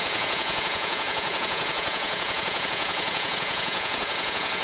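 TSH-2619 double-needle Goodyear welt inseam chain-stitch machine running at speed, its awl and needle punching through the welt and shoe in a fast, even, loud clatter that starts abruptly.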